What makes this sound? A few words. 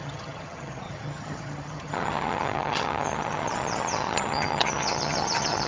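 bird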